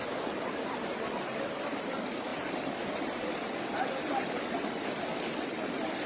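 Muddy floodwater rushing across the ground in a steady, even rush of water.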